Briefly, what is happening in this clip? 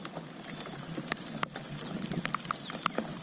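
Steady rain falling on lake water and a kayak, with irregular sharp ticks of drops striking close by.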